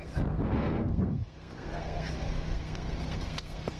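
Racing outboard motor on an OSY 400 hydroplane running during warm-up: a louder, rough burst in the first second and a half, then a steady low, buzzing running note.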